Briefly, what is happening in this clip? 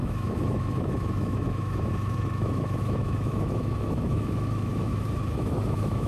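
Bajaj Pulsar NS200's single-cylinder engine running at a steady speed while being ridden, heard through a phone mounted on the rider's helmet.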